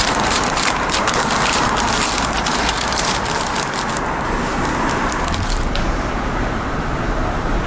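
Paper wrapper crinkling and rustling as it is folded by hand around a toast sandwich, the crinkling dying away about five and a half seconds in. A steady background rumble runs underneath.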